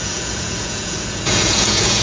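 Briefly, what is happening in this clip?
Water from a kitchen sink sprayer hissing into the sink as it rinses soap suds down the drain.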